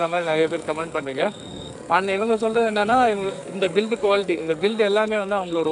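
Speech: a voice talking steadily, with a short pause about one and a half seconds in.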